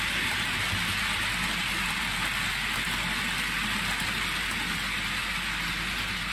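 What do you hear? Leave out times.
OO gauge model train of Cavalex TEA oil tanker wagons running on the track: a steady rushing hiss of metal wheels rolling on the rails.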